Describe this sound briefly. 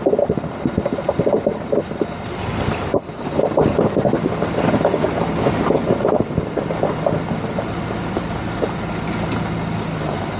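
A vehicle driving on a gravel road: tyres crunch over loose stones with many irregular knocks and rattles.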